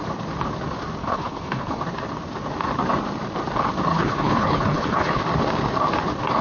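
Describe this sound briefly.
Heavy rain pattering on a stationary car's roof and windshield with wind gusting outside, heard faintly from inside the cabin through a dashcam microphone.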